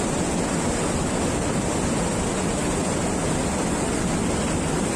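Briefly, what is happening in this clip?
Steady rush of falling and running water from the Palmichal waterfall and its boulder-strewn mountain creek, with a steady high-pitched hiss over it.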